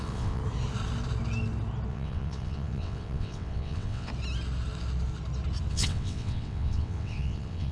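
Open-air background of a steady low rumble with a few short bird chirps scattered through it, and two sharp clicks in the second half.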